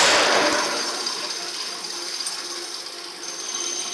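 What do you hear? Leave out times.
Fully hydraulic forging hammer (converted from a steam hammer) striking a hot flange forging.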